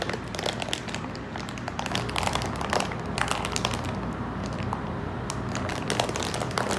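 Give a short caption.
Plastic gummy-candy bag crinkling irregularly as hands pull and twist at it, trying to tear it open; the bag is not giving way.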